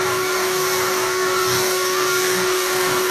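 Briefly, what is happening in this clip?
Dust-extraction vacuum running steadily, drawing air and sanding dust through the hose of a round pole-mounted drywall sander. It makes a steady hum over a constant rush of air.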